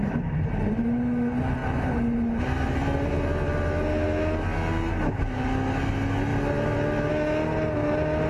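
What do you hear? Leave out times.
Ford Escort race car's engine heard from inside the cabin under hard acceleration.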